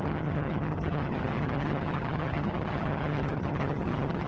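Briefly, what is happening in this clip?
Luge cart rolling fast down the paved track, its wheels rumbling, with wind buffeting the GoPro's microphone; a steady, loud rushing noise.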